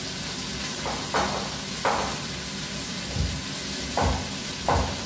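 Kitchen knife cutting smoked tofu into cubes on a wooden cutting board: about five separate cuts knock on the board, roughly one a second, over a steady faint hiss.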